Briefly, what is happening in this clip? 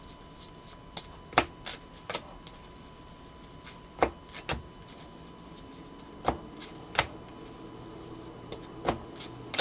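Cardboard trading cards, Panini Contenders football cards, being peeled off a stack and snapped down one by one on a tabletop.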